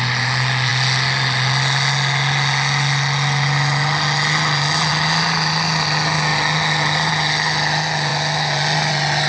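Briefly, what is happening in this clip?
Fiat 1000 tractor's diesel engine running flat out under heavy load as it drags a tractor-pulling sled, the exhaust pouring black smoke.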